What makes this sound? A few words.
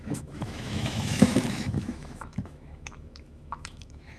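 microphone handling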